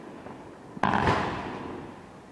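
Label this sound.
firework cake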